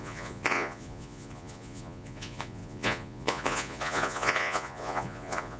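Small plastic pieces clicking and knocking on a tabletop and a foil wrapper crinkling as a 5 Surprise Mini Brands capsule ball is handled and its foil peeled, with a sharp click about half a second in.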